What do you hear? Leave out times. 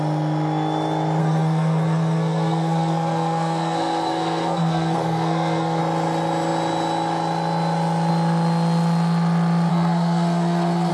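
Dodge Ram's Cummins turbo-diesel at full throttle on a chassis dyno: a steady engine drone under a turbo whistle that slowly climbs in pitch.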